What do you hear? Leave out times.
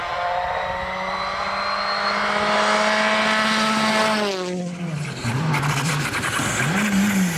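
Rally cars passing at competition speed.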